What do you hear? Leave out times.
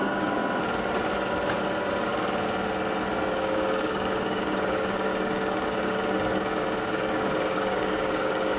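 An 8mm film projector running.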